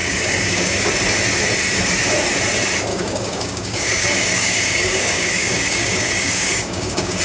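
Steam locomotive's vacuum-brake ejector hissing loudly as its steam valve is opened, drawing air out of the train pipe to release the brakes. The hiss cuts off about two and a half seconds in, starts again a second later and stops near the end.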